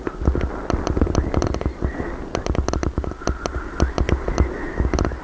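Bicycle rattling over a rough, muddy dirt track: frequent irregular clicks and knocks over a steady low rumble of tyres on the ground.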